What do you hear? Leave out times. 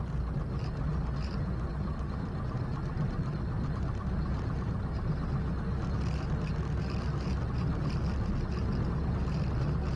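Light aircraft's engine running steadily at low power, heard loud from inside the closed cockpit canopy.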